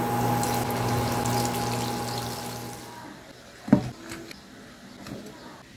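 Chicken pieces sizzling and crackling in hot frying oil, over a steady electric hum. The sizzle gives way about three seconds in, and about a second later a knife chops down once, sharply, onto fried chicken on a wooden board.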